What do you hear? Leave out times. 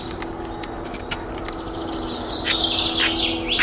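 A Fiskars utility knife carving shavings off a stick of fresh wood.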